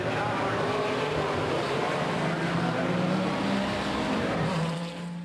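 Race car engine running, its pitch climbing slowly and steadily, then fading away near the end.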